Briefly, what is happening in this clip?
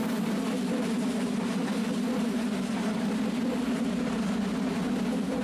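Red S-Bahn electric train rolling slowly past close by on the station tracks: a loud, steady low drone.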